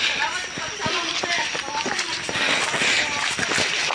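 Running footsteps on a dry, leaf-strewn dirt trail, irregular knocks and crunches underfoot, mixed with short voice sounds from the runners.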